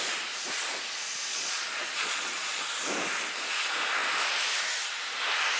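Dyson Supersonic hair dryer blowing on the hair, a steady airy hiss that swells and dips a little as it is moved along the hair behind a round brush.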